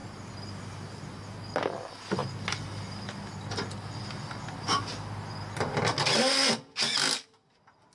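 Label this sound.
cordless drill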